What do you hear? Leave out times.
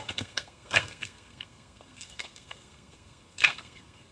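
Split firewood sticks clacking and knocking against each other as they are gathered and stacked into a fire lay, in irregular sharp knocks.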